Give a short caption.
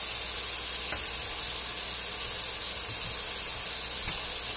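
Mushrooms and meat frying in an enamelled cast-iron pan with a steady sizzle. A wooden spoon stirs and scrapes through them.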